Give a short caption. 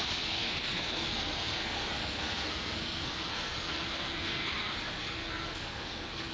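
Steady hiss of outdoor background noise that slowly gets a little quieter, with faint voices in it.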